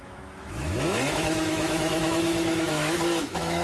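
A car engine revving hard: it climbs sharply in pitch about a second in, then holds at high revs. Near the end it cuts out for a split second and picks up again.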